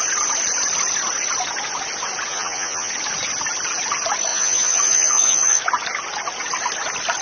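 Small forest stream trickling and running steadily over its bed, with a thin high-pitched whine above it that comes and goes.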